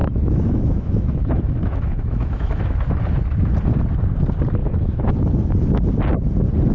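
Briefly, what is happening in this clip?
Heavy wind buffeting the microphone of a camera on a mountain bike riding fast downhill, with frequent short knocks and rattles from the bike over rough, rocky trail.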